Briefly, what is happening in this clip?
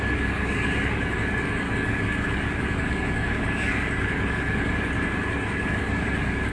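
Fishing boat's engine running steadily at idle.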